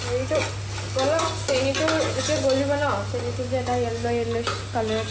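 A metal spoon stirring and scraping inside an aluminium pressure cooker on a gas stove, with food sizzling as it fries in the pot.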